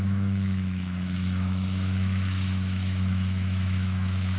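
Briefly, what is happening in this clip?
Zlin Z-137T Agro Turbo crop-dusting plane's turboprop engine running on a distant grass strip as a steady hum.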